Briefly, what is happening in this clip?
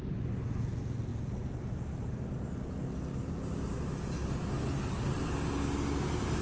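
Roadside traffic: the steady hum of vehicle engines and tyres on the road.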